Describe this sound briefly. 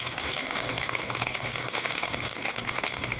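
MIG welding arc crackling and sizzling as it fills a wide 10 mm gap, with many sharp pops.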